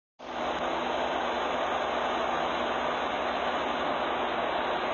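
A steady, loud rushing noise that begins about half a second in and holds even, with no clear rhythm or tone.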